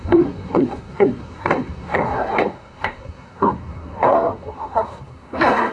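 Hand wrench working a fitting on the side of a bare Hyundai D6DA six-cylinder diesel engine block: a run of sharp metallic clicks about two or three a second, then a few louder, longer scraping clanks about two and a half, four and a half and five and a half seconds in.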